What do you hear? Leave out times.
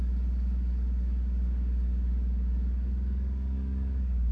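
Pontiac G6 engine held at a steady raised speed of about 2,500 rpm for a charging-system test, with a rattle from underneath that may just come from the way the car is parked.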